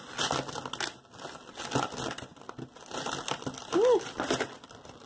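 Plastic crinkling and rustling as it is handled, with small irregular clicks and taps from a long metal jewelry chain being pulled out and gathered up.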